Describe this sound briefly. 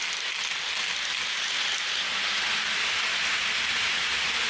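HO-scale model train running on Kato Unitrack: a steady rolling hiss with rapid clicking as the wheels pass over the track joints.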